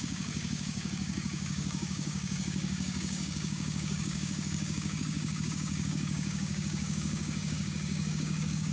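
A small engine running steadily, with a fast, even pulse and a low hum. It cuts off abruptly near the end.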